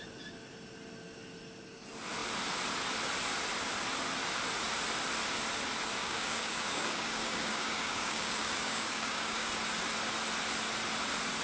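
Engine-plant machinery noise with a single click. About two seconds in, a loud, steady hiss starts suddenly, holds level, and cuts off at the end.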